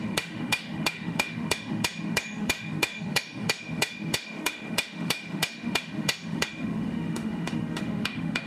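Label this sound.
hammer on anvil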